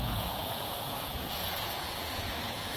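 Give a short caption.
Semi truck running down the highway, heard from inside the cab: a steady, loud low diesel drone with road noise.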